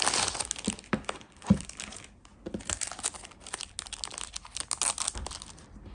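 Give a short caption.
Crinkly packaging rustling as a set of decorative craft paper is unwrapped and handled.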